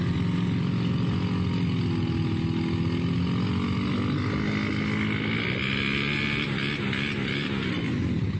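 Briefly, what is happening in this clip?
Motorcycle engine running as the bike is ridden.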